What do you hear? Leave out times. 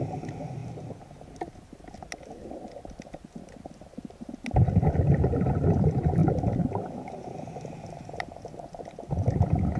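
Scuba diver breathing through a regulator underwater.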